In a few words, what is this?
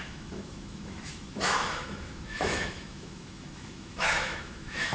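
breathing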